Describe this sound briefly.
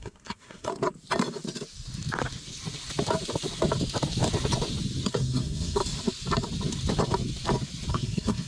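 Plastic bags crinkling and rustling as food is handled and unpacked, with sharp irregular clicks and knocks.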